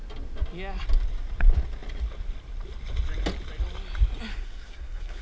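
A hooked musky splashing at the water's surface beside a small aluminium fishing boat, with a couple of sharp knocks about one and a half and three and a half seconds in and a low rumble throughout.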